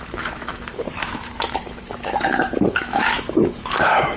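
A person drinking from a bottle: gulps and swallows with wet mouth sounds, quiet at first and louder from about two and a half seconds in, ending with a sharp breath out about four seconds in.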